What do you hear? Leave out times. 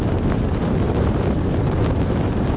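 Steady low rumble of wind on the microphone together with road noise from a moving car.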